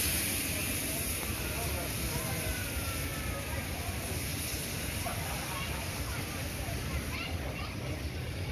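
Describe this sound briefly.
GWR Castle class steam locomotive 7029 arriving.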